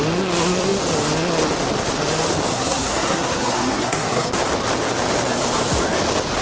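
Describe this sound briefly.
Enduro dirt bike running under throttle while ridden along a bumpy dirt track, with heavy wind noise on the onboard microphone.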